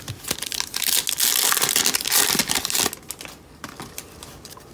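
Trading-card pack wrapper being torn open and crinkled, a loud crackling and tearing for about two seconds starting about a second in, followed by faint handling ticks as the cards are taken out.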